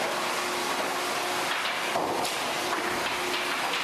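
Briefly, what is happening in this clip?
Selco 2R1275 two-ram baler and its steel feed conveyor running.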